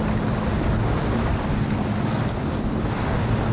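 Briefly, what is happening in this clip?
Motorboat engines droning as boats run through choppy inlet water, with waves and surf rushing and wind buffeting the microphone.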